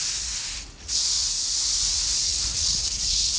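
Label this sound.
rattlesnake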